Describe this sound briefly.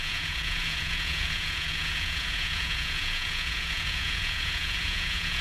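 Steady wind and road noise from a Nissan Skyline ER34 cruising at speed, picked up by a camera mounted on the car's outside, with a heavy low rumble.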